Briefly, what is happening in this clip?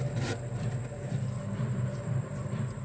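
Bare hand scraping and scooping flaky frost off a freezer wall: continuous gritty crunching and rubbing with frequent sharp crackles, over a steady low hum.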